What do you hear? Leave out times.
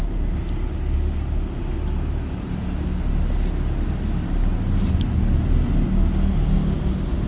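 A low, steady rumble close to the microphone, with a few faint clicks above it.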